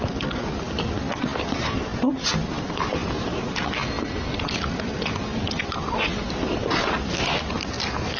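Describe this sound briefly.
Close-miked eating sounds of chocolate cake: irregular chewing, lip smacks and small clicks, some from the metal spoon.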